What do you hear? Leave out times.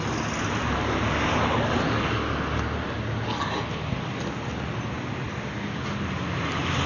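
Road traffic.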